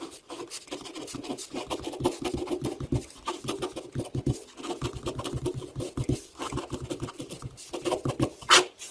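Ballpoint pen writing capital letters on graph paper, a faint run of quick short scratching strokes. Near the end come two louder knocks, about a second apart.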